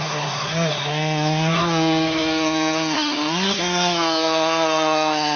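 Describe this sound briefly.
Husqvarna 562XP two-stroke chainsaw cutting a fallen tree trunk.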